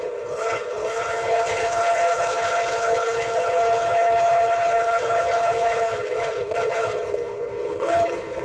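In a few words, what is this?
steam whistle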